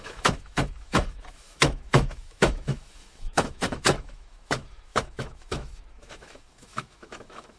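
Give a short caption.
Plastic dashboard trim of a Chevrolet Silverado being pushed and tapped back into place by hand.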